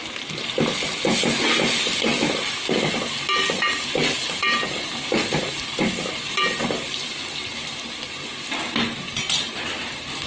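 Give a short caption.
Sliced onions and green chillies sizzling in hot oil in a metal pan, with a steel ladle clinking and scraping against the pan as it stirs.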